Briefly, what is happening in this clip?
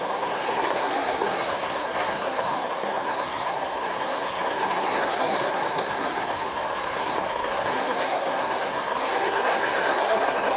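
Freight train's tank cars and covered hopper cars rolling past at speed.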